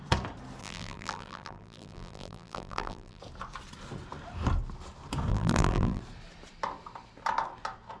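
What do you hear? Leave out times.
Hand tools working screws out of a microwave oven's sheet-metal housing: scattered small clicks, clinks and scrapes of a security Torx key and a screwdriver on the screws and casing.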